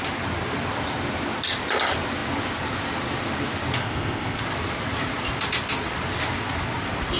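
Scattered small metallic clicks and clacks from the mechanism of a Brother portable typewriter being handled and worked on. The loudest is a quick double clack about one and a half seconds in, and a quick group of three comes near six seconds; a steady hiss runs underneath.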